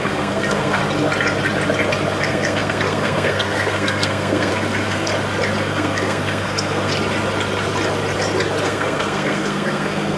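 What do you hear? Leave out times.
Bubbling and trickling water from air-driven sponge filters in a row of aquariums: a steady patter of small bubble pops, under a steady low hum.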